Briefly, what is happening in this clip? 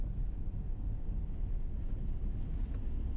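Camper van's engine running in a low gear with tyre and road rumble, heard from inside the cab.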